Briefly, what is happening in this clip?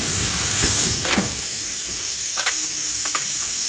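Steady high hiss from an Emmegi Comet CNC machining centre.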